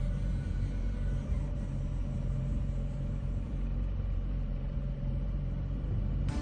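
Wooden motorboat's engine running steadily under way, a low even drone.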